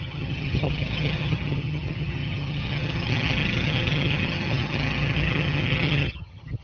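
A steady motor drone with a constant low hum, cutting off abruptly about six seconds in, followed by a few faint clicks.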